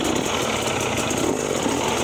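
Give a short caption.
Enduro dirt-bike engines running at low revs as the bikes pick their way over boulders.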